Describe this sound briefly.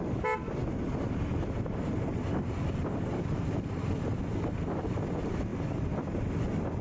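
Bajaj Dominar 400's single-cylinder engine running at steady city cruising speed, heard from the rider's seat together with rushing wind on the microphone.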